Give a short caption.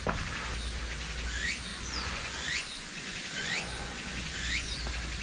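Summer woodland ambience: a steady high hiss of insects.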